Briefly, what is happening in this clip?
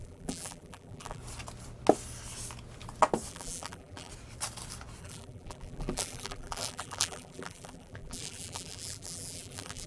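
Hobby sealing iron in a cloth sock rubbing and sliding over decals on an RC airplane wing, a soft scraping hiss that swells and fades with each stroke, pressing the decals back down with heat.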